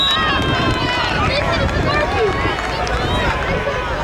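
Players and spectators at a youth flag football game shouting and calling out, many voices overlapping, some held as long cries. A brief high steady tone sounds right at the start.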